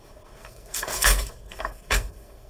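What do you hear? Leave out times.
Wooden floor loom being worked: three hard wooden knocks as the treadles are changed and the beater is brought against the stick to lock it in.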